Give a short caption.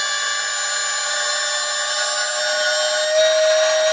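Small brushed DC hobby motor whining at high speed as it is overvolted, its pitch stepping up several times as the voltage is raised.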